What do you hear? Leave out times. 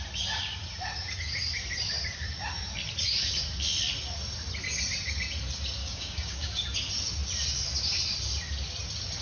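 Birds chirping outdoors: many short, high calls, overlapping at times, over a faint low steady hum.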